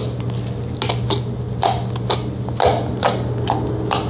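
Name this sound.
slime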